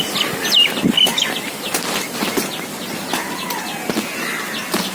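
Birds chirping in short calls that slide downward in pitch during the first second and a half, then scattered small clicks and scrapes of hands working dry, stony soil.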